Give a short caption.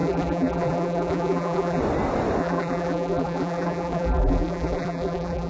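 Steady noise of storm wind and surf during a hurricane, with wind buffeting the microphone.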